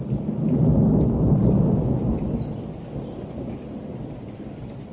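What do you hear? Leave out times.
Thunder from a lightning strike over steady rain.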